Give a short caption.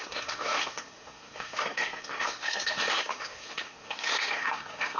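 Rummaging: a steady run of small clicks, clatters and rustles as hard objects are moved about while someone searches for a yo-yo.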